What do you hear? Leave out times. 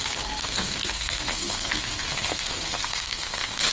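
Cut brinjal pieces frying in hot oil in an iron kadai with onion and chilli, sizzling as they are stirred with a spatula.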